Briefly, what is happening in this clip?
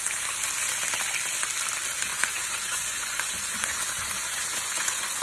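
Skinless chicken leg quarters sizzling in hot oil in a nonstick frying pan on high heat: a steady crackling hiss as the raw meat sears and turns white.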